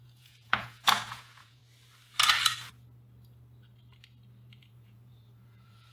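Three short rustling, scraping bursts of hands handling a wire and tools on a workbench, about a second, a second and a half and nearly two and a half seconds in, then only faint small ticks.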